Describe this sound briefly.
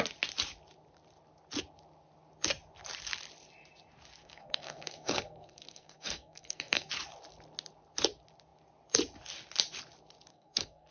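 Pink floam slime, full of small foam beads, being squeezed and kneaded by hand: irregular crunchy crackles and sharp pops, coming in clusters with short quiet gaps.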